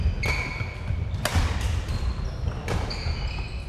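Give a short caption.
Badminton rally: several sharp hits of rackets on the shuttlecock.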